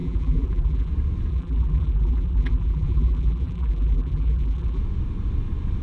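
Steady low rumble and wind noise on the open deck of a moving harbour ferry, with one faint click about two and a half seconds in.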